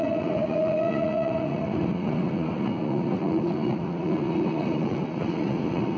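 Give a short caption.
Passenger carriages of a steam-hauled heritage train rolling past and away, a steady rumble of wheels on the rails.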